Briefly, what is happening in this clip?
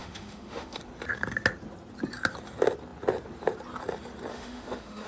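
Close-up biting and chewing of wet chalk: irregular crunchy clicks as the soft chalk breaks, with wet mouth and lip sounds between bites.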